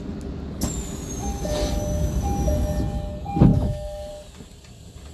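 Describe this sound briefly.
Odakyu 3000-series train standing at a platform with its steady hum.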